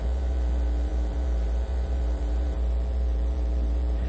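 Steady low electrical mains hum, unchanging throughout, with no other sound over it.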